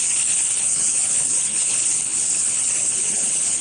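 Steady hiss of hot ghee sizzling in a frying pan, with grated coconut, cashews and raisins frying in it.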